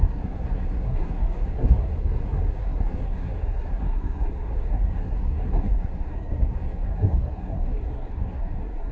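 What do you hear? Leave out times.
Steady rumble of a moving vehicle heard from inside, mostly low road and engine noise, with a few brief knocks from bumps.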